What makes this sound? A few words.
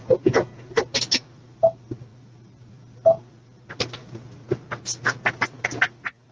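clicks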